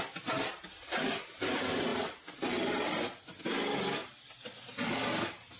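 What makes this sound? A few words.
impact wrench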